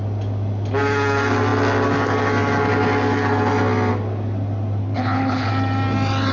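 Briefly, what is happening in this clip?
Ocean liner's whistle sounding two long blasts, each a chord of several tones.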